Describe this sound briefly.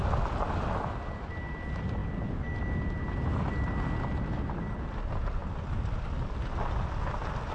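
A car driving over a rough dirt track: steady low road rumble with wind rushing over the microphone.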